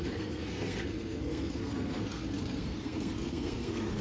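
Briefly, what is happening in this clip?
Freight train cars rolling past at close range: a steady, unbroken rumble of steel wheels on the rails.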